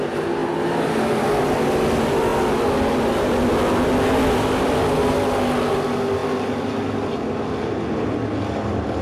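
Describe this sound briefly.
A field of dirt-track race cars running at speed around the oval, several engines at high revs at once.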